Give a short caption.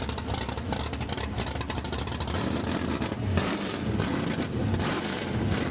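Chevrolet Malibu drag car's engine running loud and steady.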